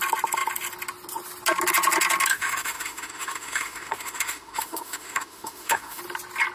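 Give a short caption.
Handling noise from working a tractor ammeter and its wiring loose from the dash: scattered sharp clicks and small metal rattles of wire terminals and studs, with bursts of rustling and scraping.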